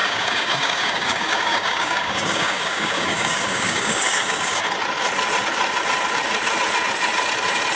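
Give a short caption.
Milling machine spindle running steadily in three stretches.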